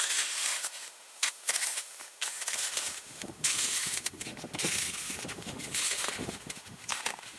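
Footsteps crunching in packed snow close to the microphone, a quick irregular series of crunches as someone walks up a snowy trail.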